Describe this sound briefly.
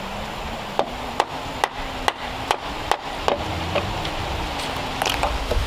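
Wooden mallet driving a framing chisel into a timber beam.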